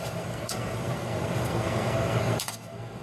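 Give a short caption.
Stainless steel tongs clinking against a stainless tray and pot as food is picked up and dropped in, in short clusters of sharp clinks. A steady low hum runs underneath.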